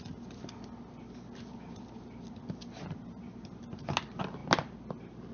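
Mini wirehaired dachshund puppy playing with toys on a wooden floor: faint scattered taps, clicks and scuffles of claws and toys, with two sharper clicks about four and four and a half seconds in. A steady low hum runs underneath.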